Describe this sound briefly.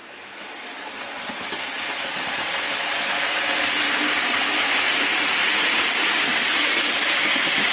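00 gauge model train, a Hornby Railroad LNER P2 locomotive hauling four coaches, running past on the track.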